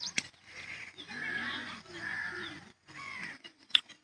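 Birds calling: a few quick, high chirps near the start, then longer, harsher calls through the middle, with a sharp click near the end.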